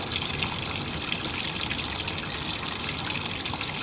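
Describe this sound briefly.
Water running steadily from a wall tap into a plastic basin and spilling over its rim.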